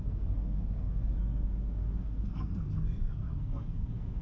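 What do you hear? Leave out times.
Steady low rumble of a car's engine and tyres on the road, heard from inside the cabin while driving.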